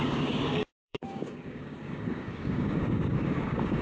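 Open-air ground ambience with a steady background din. Just under a second in it cuts off abruptly into a brief total silence at a video edit, then comes back quieter and slowly rises.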